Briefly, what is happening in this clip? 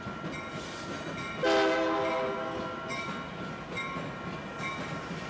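Union Pacific freight locomotive air horn sounding over the rumble and wheel clatter of the passing train.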